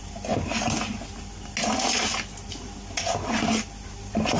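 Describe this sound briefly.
A spoon stirring and scraping through thick sponge-cake batter in a plastic mixing bowl, in short, irregular strokes.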